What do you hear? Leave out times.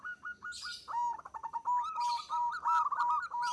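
Zebra dove (perkutut) cooing: phrases of fast, trilling staccato coos repeated with short pauses between them, with thin high chirps now and then.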